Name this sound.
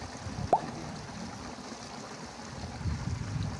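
ambience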